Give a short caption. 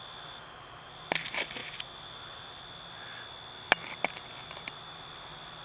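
Night insects.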